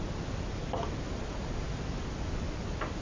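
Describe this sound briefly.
Lab glassware being handled in a plastic tray: three quick light clinks.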